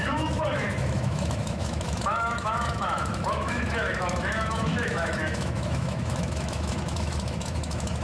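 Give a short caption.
A drag-race car's engine idling with a steady low rumble, with people's voices talking over it.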